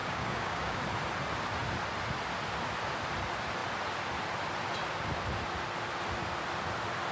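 Steady hiss of a pan of thick paneer butter masala gravy cooking on the stove as it is stirred.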